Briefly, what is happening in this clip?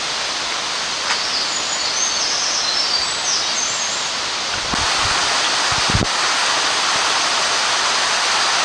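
Forest ambience: a steady hiss of wind through the leaves.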